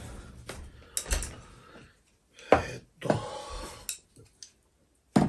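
A few separate knocks and thuds with rustling from people settling at a low table and handling the dishes. The loudest knocks come about two and a half seconds in and just before the end.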